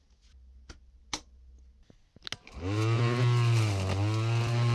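A few sharp clicks as a battery is handled at its charger, then a cordless electric string trimmer starts about three seconds in and runs with a steady motor hum, its pitch dipping briefly as it cuts grass.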